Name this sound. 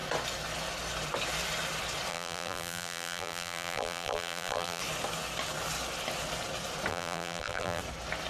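frying food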